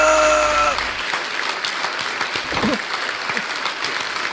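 A man's long, held scream at one steady pitch that sags and breaks off about a second in, followed by a steady rushing, applause-like noise.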